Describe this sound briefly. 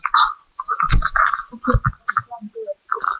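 Handling noise from a webcam being picked up and moved about: irregular clicks, knocks and rubbing against its microphone.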